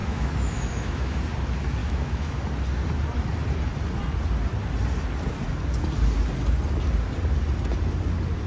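Steady city traffic noise: road vehicles running past in a continuous low hum, with no single event standing out.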